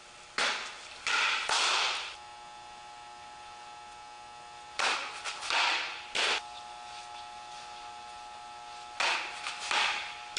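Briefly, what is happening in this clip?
Fastpitch softball pitching.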